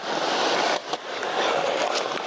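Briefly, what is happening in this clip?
Skateboard wheels rolling on concrete, with sharp clacks of the board popping and landing.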